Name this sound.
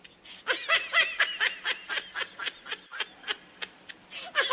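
laughter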